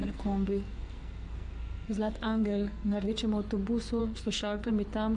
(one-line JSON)
{"title": "writing reading window, Karl Liebknecht Straße, Berlin, Germany - part 17", "date": "2013-05-26 09:12:00", "latitude": "52.52", "longitude": "13.41", "altitude": "47", "timezone": "Europe/Berlin"}